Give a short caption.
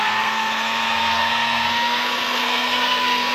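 Corded electric drill boring into a plastered wall, its motor whining steadily.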